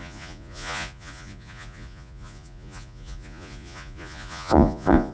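Plastic cling wrap crinkling softly as a wrapped clay slab is pressed into a soap dish mold, then two loud thumps about half a second apart near the end.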